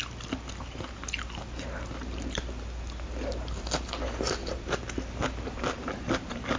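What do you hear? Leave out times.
Close-miked crunchy chewing of a sour green-mango salad: irregular crisp crackles and wet mouth clicks, eating-show style.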